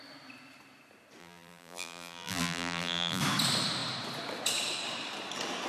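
Volleyball rally echoing in a sports hall: after a lull, the ball is struck sharply about three times, at roughly two and a half, three and four and a half seconds in, each hit ringing on in the hall's reverberation, with a few faint high squeaks of shoes on the court floor.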